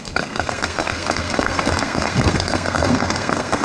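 Audience applauding: many hands clapping at once, beginning just after the speech ends and keeping up at a steady level.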